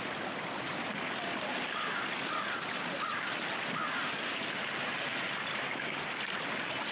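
Winter river full of broken ice floes and slush: a steady rush of flowing water, with faint ticks and knocks of ice chunks bumping and scraping past. A few faint short squeaks come one and a half to three and a half seconds in.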